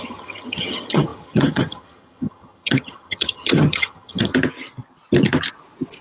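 Irregular clicks and taps on a computer keyboard, some single and some in quick little clusters, picked up close to the microphone.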